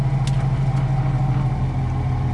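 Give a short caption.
Fishing boat's engine running steadily with a loud low hum that swells and eases a few times, with a few light clicks over it.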